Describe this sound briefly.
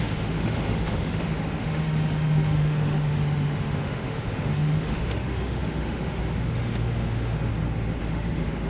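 Diesel engine and driveline of a Volvo 7000A articulated city bus running under way, heard from inside the bus, with tyre noise on a wet road.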